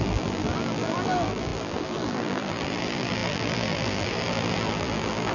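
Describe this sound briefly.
Whitewater rapids of an artificial slalom course rushing steadily.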